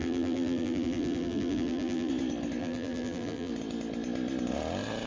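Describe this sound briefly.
Two-stroke petrol earth auger engine running at high speed.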